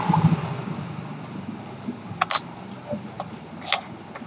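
Small steel watch parts clicking against steel tweezers and the bench as a strap buckle piece is set down: three short, sharp clinks, the first about halfway through and the loudest, the other two close together near the end. A low rumble fades out in the first second.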